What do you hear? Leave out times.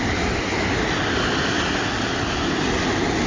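Wind buffeting the microphone over the wash of sea surf on a rocky shore, rising and falling in slow swells.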